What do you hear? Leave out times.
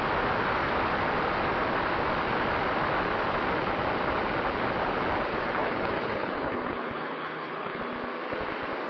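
Airflow rushing over the onboard camera's microphone on an electric RC plane (E-flite T-28 Trojan) in flight, with a faint whine from its motor and propeller that shifts a little in pitch.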